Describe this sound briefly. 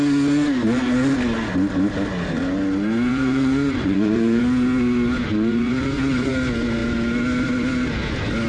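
2022 KTM 300 XC TPI's fuel-injected 300 cc two-stroke single-cylinder engine being ridden hard through sand, its pitch rising and falling again and again with the throttle, over steady wind noise on the microphone.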